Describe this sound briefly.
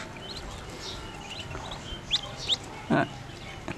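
Muscovy ducklings peeping faintly, with short rising peeps scattered throughout.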